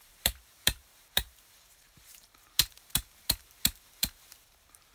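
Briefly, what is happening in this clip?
Hatchet striking split wood held upright on a log chopping block while carving feather sticks.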